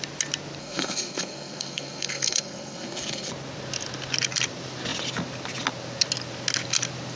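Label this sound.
pistol magazine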